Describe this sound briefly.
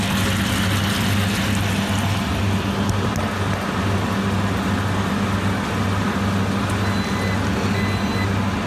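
Chicken adobo sizzling and simmering in a frying pan over a steady low electrical hum.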